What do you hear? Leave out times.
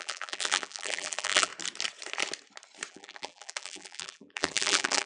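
A trading card pack's wrapper being torn open and crinkled by hand.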